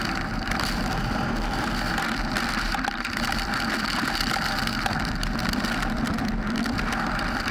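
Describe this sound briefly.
Strong wind and rain rushing over the camera's microphone, a loud steady noise that dips briefly a few times.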